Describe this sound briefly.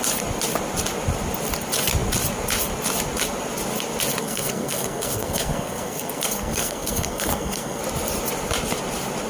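A deck of tarot cards shuffled by hand: a rapid, irregular run of sharp card snaps and clicks as the cards riffle against each other.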